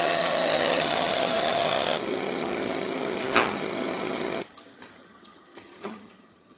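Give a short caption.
Sharp clicks and clatter of coffee capsules being handled and a Nespresso Vertuo machine's head being opened and shut.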